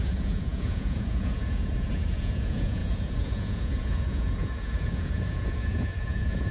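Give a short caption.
Freight cars of a manifest train rolling slowly past: a steady low rumble of wheels on rail.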